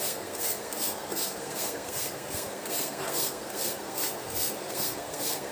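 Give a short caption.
Hand-pumped trigger spray bottle spritzing liquid onto a chocolate sponge cake layer to soak it.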